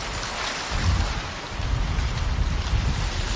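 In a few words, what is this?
wind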